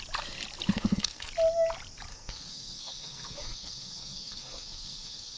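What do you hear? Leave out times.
Water splashing and sloshing in a shallow creek as a hand lets a sunfish go.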